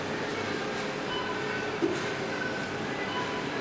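Steady hum of a sandwich shop's room noise behind the counter, with a brief thump about two seconds in.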